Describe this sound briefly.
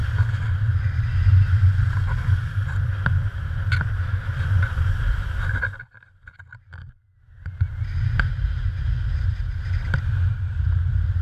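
Wind rumbling over a GoPro camera's microphone during a ski run.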